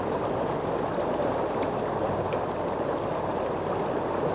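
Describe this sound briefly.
Shallow river water running steadily.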